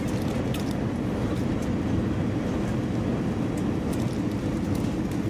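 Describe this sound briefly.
Steady low rumble of jet engine and airflow noise inside the cabin of an Airbus A320 airliner on final approach, with a few faint clicks here and there.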